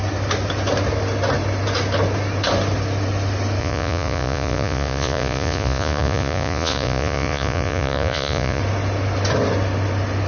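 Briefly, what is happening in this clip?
Hitachi hydraulic excavator's diesel engine running with a steady low drone.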